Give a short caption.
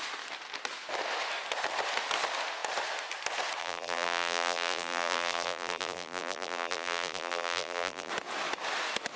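Aerial fireworks display.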